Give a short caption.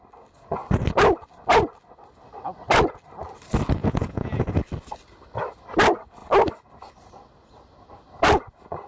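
Search-and-rescue dog barking repeatedly at close range, about a dozen loud barks, often in quick pairs, with short pauses between them. It is the dog's bark alert on a hidden person it has found.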